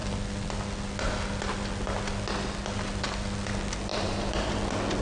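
Footsteps on a hard floor, sharp clicks about two or three a second, over a steady low hum.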